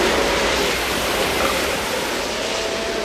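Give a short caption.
Ocean surf breaking on a beach.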